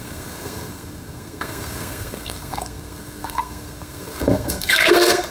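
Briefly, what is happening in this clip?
Vegetable juice poured from a glass measuring cup into a blender jar.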